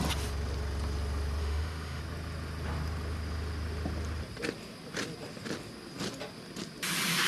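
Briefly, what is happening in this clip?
Steam hissing loudly from the open cylinder drain cocks of GWR 2800 Class 2-8-0 locomotive no. 2807 as it gets under way, in long stretches.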